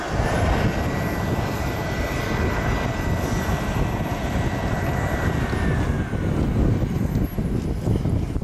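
Radio-controlled T-45 Goshawk model jet's engine in flight: a steady high whine over a loud low rumble, the whine dropping in pitch about five and a half seconds in as the jet passes.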